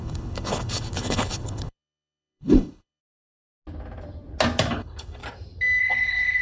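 A short whoosh. Then two clicks as the power button of an APC UPS is pressed, and the UPS gives one steady high beep for about two seconds as it switches on.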